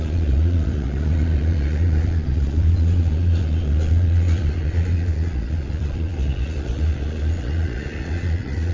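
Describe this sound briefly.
Double-stack container train's well cars rolling past on the rails, a steady low rumble.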